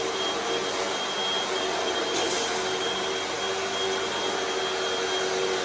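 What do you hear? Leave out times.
Upright vacuum cleaner running on bare concrete, picking up floor-patch scrapings before new carpet goes down.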